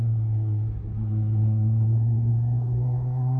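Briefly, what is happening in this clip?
Car engine and road rumble heard from inside the cabin as the car is driven through winding bends, the engine's pitch rising and falling with the throttle.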